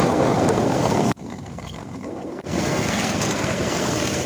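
Motorcycle riding along a road: steady engine and wind noise at the microphone. About a second in it drops sharply to a quieter level for more than a second, then comes back.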